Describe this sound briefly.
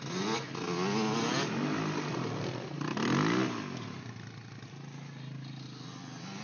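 Quad bike engine revving up and down over and over as it spins on a dirt yard, with a few louder bursts of noise.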